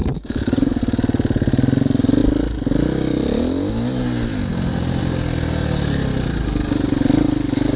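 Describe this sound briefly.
Husqvarna FE 250 four-stroke single-cylinder enduro motorcycle ridden over rough gravel, its engine revving up and down repeatedly.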